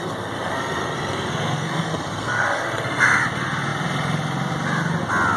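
Crows cawing: several short harsh caws, the loudest about three seconds in, over a low steady hum.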